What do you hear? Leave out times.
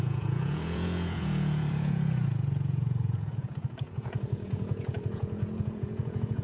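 Small motorcycle engine running while riding, with the rush of air past the bike.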